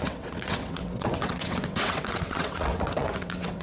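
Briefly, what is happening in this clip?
Plastic bags of shredded and sliced cheese crinkling and rustling as they are handled and set into a clear plastic bin, with a few light knocks. A low steady hum runs underneath.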